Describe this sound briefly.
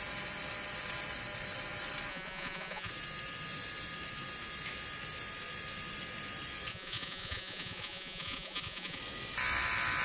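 Small LEGO Technic electric motor running steadily through plastic gears and a half-cylinder cam mechanism: a steady whine with a gear hum.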